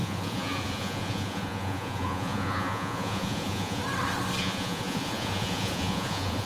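A steady low hum, with faint children's voices and shouts in the background.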